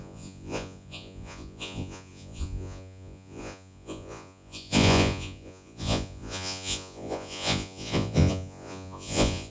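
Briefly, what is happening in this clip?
Close-up mouth sounds of biting and chewing dry white chalk-like clay.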